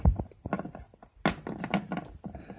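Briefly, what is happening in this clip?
Small plastic toy pet figures tapped and shuffled across a countertop by hand.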